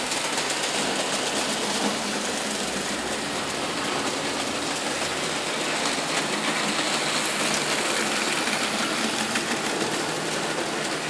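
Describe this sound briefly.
Märklin model trains running on the layout.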